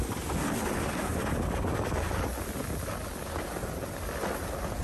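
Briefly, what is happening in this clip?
Wind rushing over the microphone of a moving rider, with a snowboard scraping and hissing over packed, groomed snow during the descent.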